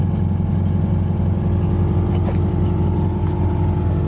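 A 2013 Scion FR-S's flat-four boxer engine running steadily through its DC Sports aftermarket exhaust, a low-pitched drone that stays at an even pitch without revving.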